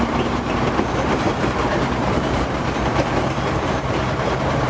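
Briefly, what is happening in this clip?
Train running through a tunnel, heard from on board: steady rumble and wheel noise, with a low drone that shifts pitch a few times.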